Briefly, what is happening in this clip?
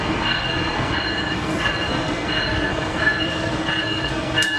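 Inside a Tri-Rail commuter train car pulling into a station.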